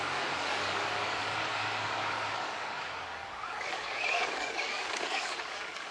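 Radio-controlled Traxxas Slash short-course truck driving on a dirt track: a steady whirr of motor and tyres on dirt, loudest at first and fading over the first three seconds.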